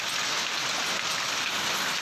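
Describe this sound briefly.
Power loom running at speed: a loud, steady, dense mechanical clatter with no break.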